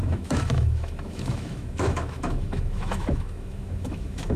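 Steady low hum of a boat motor, with about eight irregular knocks and clunks of gear being handled on the boat.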